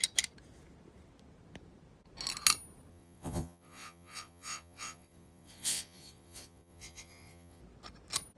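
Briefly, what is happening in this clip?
Small steel parts clicking and clinking as they are handled and fitted: a homemade rivet-nut setting tool, bolts, a rivet nut and a square steel tube.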